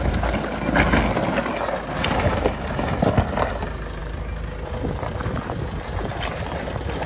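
Tata Xenon pickup's diesel engine running under load as the truck crawls in two-wheel drive over loose riverbed stones, with stones crunching and knocking under the tyres.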